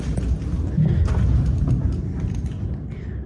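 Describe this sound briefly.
A door from the garage into the house being opened and shut.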